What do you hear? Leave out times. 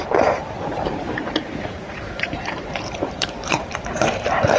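Close-miked eating sounds: wet chewing, lip smacks and sharp mouth clicks as rice and curry are eaten by hand.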